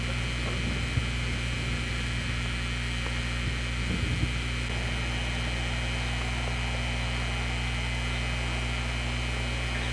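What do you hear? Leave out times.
A steady low hum with an even hiss, with a few faint ticks; no distinct event.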